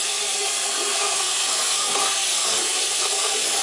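Steady hiss of water running into a kitchen sink.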